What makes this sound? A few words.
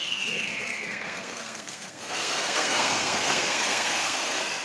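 firework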